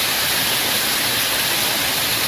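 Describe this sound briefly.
Fountain jets splashing into a pool: a steady rush of falling water.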